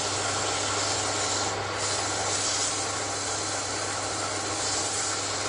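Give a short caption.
Homemade wood lathe running, its single-phase 0.27 kW induction motor giving a steady hum, while sandpaper is held against the spinning wooden handle with a continuous rubbing hiss.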